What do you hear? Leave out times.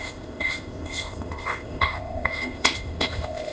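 A utensil scraping and clinking against the inside of a frying pan as sauce is scraped out of it.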